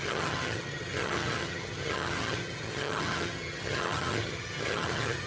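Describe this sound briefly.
Hoover DynamicNext DXA 48W3 front-loading washing machine tumbling a small load in water during a 40 °C baby wash. The motor hums steadily under a regular, rhythmic swish of clothes and water as the drum turns.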